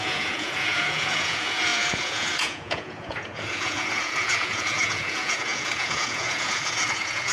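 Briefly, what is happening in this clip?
Electric motor and gearing inside a vintage Estrela Amelinha doll running with a steady, slightly wavering whir as it works her arms.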